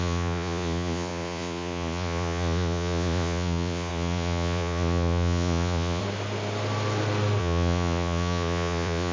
Lawn mower being used on an unkempt, weed filled patch of green that we pretend is a lawn.
Olympus LS-5, internal capsules, no filtering.